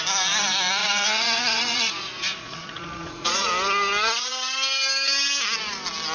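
Small two-stroke gas engines of fifth-scale RC trucks revving up and down as they race, their pitch rising and falling. About three and a half seconds in, one engine's pitch climbs and holds steady for a moment.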